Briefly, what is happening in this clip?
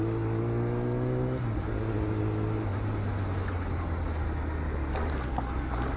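Superbike engine heard from on the bike, pulling under throttle with its pitch rising steadily.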